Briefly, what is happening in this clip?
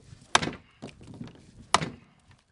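Axe chopping a standing block.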